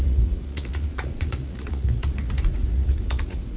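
Computer keyboard typing: a run of light keystrokes from about half a second in, with a short pause before the last few. A low rumble underlies it, loudest at the very start.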